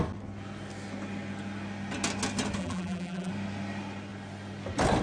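Commercial convection oven: a sharp clack at the door handle, then the oven's fan hums steadily, with a few light metal clicks midway and a loud clunk of the door near the end.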